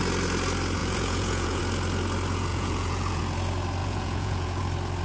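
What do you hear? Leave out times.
Mahindra Yuvo 585 tractor's four-cylinder diesel engine running steadily under load as it drives a rotavator through wet paddy mud.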